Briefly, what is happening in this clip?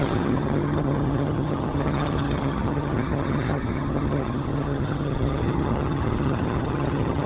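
Motor scooter's engine running while riding at road speed, with steady wind and road noise on the microphone.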